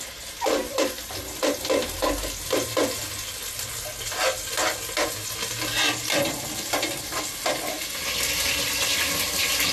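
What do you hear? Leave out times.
Metal cooking utensils clinking and scraping against a frying pan.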